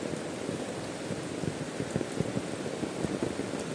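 Heavy rain falling steadily, with dense close drops pattering on an umbrella canopy overhead.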